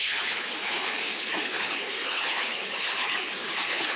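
Pet grooming dryer blowing a steady, loud rush of air from its nozzle.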